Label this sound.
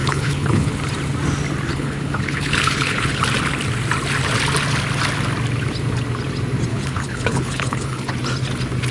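fish splashing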